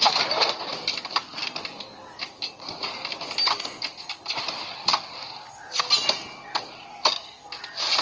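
Irregular faint clicks and knocks, a few a second at uneven spacing, over a low hiss.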